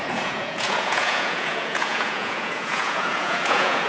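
Ice hockey play: skate blades scraping and carving on the ice, with several sharp knocks of sticks and puck during play after a faceoff.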